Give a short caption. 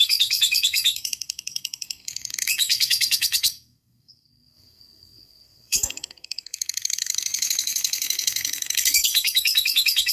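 Lovebird singing ngekek.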